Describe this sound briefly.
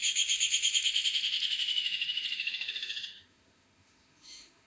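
A bird singing: a few short chirps.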